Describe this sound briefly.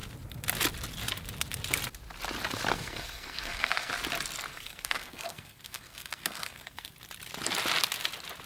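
Dry twigs and branches crackling and snapping as brush is handled and piled onto a freshly lit fire in a stone fire ring, in irregular clusters of small snaps.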